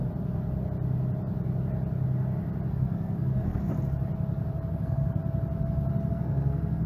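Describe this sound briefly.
Mercedes-Benz Citaro G articulated bus's OM457hLA turbocharged straight-six diesel running under way.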